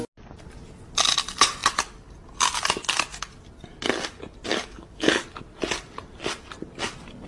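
A Doberman biting down on a rubber ball toy, making a string of crunching chomps, roughly one or two a second, that stop near the end.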